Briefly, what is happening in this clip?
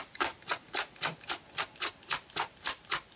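Tarot deck being overhand-shuffled by hand.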